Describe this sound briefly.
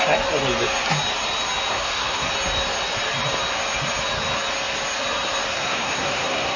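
Vacuum cleaner running steadily, a rushing sound with a high tone in it. Over it a cat crunches dry kibble from a bowl, with scattered small crunches and clicks.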